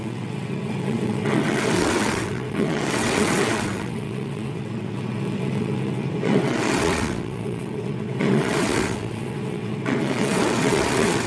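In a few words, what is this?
overlock machine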